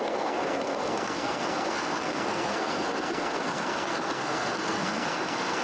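Live-steam Shay, a geared ride-on scale steam locomotive, running along the track: a steady rushing and clatter of its exhaust and wheels on the rails.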